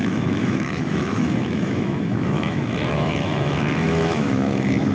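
Several underbone motorcycles racing on a dirt motocross track, their engines running hard and revving, the pitch rising and falling as riders throttle up and ease off, clearest in the second half.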